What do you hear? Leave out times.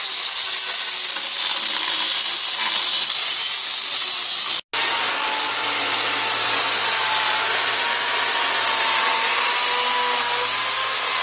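Hand-held electric power carving tools cutting into a wooden log, in several short clips: a motor whine over the rasp of wood being chewed away. The motor's pitch sags and recovers as the cutter bites, and the sound drops out for an instant at each cut between clips.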